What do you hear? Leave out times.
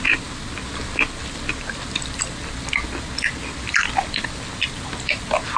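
Close-up eating sounds from a person eating rice and chicken curry by hand: chewing and wet mouth sounds, with many short irregular clicks and smacks.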